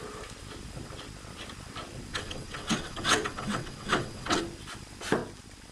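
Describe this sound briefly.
Irregular clicks, knocks and rubbing in clusters from hands turning and working loose plastic valve fittings and brass threaded connections on the underside of a gas boiler.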